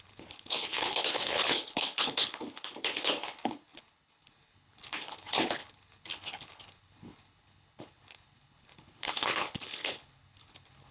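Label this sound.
tape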